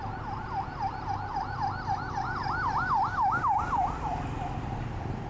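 Emergency vehicle siren on a fast yelp, its pitch sweeping up and down about four times a second. It grows louder to a peak about three and a half seconds in, then fades away, over a steady low rumble of road noise.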